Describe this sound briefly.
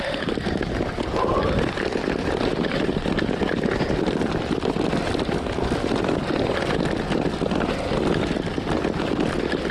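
Road bike rattling and juddering over cobblestones: a continuous, dense chatter of tyres, frame and handlebars shaking on the rough pavé.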